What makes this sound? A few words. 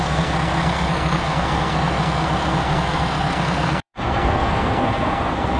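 diesel railcar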